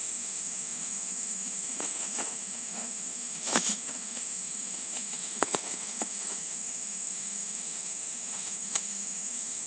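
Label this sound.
insects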